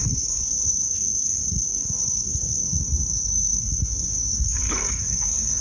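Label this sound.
water lapping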